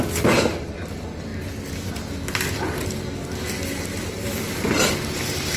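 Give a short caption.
Black plastic bubble-wrap packaging being slit with a box cutter and handled, crinkling and rustling, with three sharp snaps.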